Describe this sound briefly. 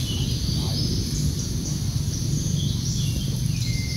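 Outdoor wildlife ambience: scattered short bird chirps over a steady high insect drone and a low background rumble, with a few brief noises.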